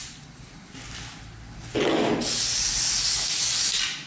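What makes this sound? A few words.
spray can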